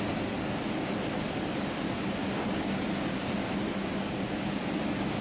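Cab interior of a large truck driving on a wet road in heavy rain: a steady low engine hum under an even hiss of rain and tyre spray.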